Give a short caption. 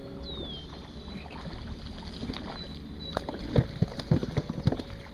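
Knocks and clatter of a small plastic cooler being handled and its lid shut.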